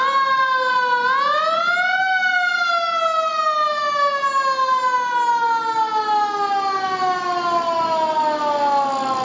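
A fire engine's vintage Federal Model 28 mechanical siren winds up in a few short rising pulls to its peak about two seconds in. It then coasts down in one long, slowly falling wail.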